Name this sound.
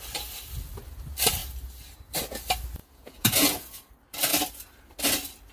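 garden tool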